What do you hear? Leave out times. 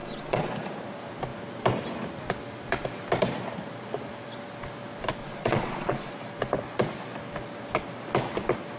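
Roofers' hammers driving nails into roof shingles.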